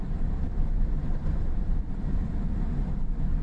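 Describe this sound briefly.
Cabin noise of a Boeing 787-8 airliner taxiing after landing: a steady low rumble, with its engines at idle and a few faint steady tones above it.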